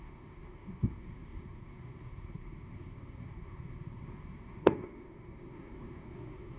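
Distant fireworks over a steady low rumble: a dull low thump about a second in, then a single much louder, sharp bang of an aerial shell bursting about five seconds in, with a short rumble after it.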